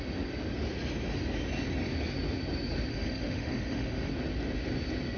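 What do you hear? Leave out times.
CSX freight train's boxcars and tank cars rolling past: a steady low rumble of steel wheels on rail, with a thin, high wheel squeal that comes and goes.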